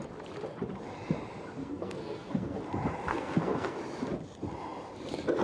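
Choppy sea water lapping against the hull of a small aluminium boat, with wind on the microphone and a few light knocks.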